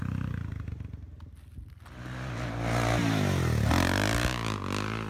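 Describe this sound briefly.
Sport ATVs ridden hard past on a dirt trail, the first a Suzuki quad.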